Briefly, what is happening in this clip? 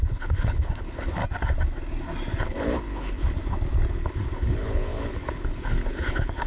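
Dirt bike engine revving up and falling back over and over as the rider works the throttle, heard from on the bike itself. Knocks and rattles and a low rumble come from the bike bouncing over rough trail.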